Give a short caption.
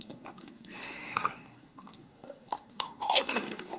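Close-miked chewing of sugar-coated mandarin tanghulu, the candy shell crunching and cracking between the teeth among wet mouth sounds.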